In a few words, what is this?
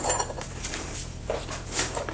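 planer parts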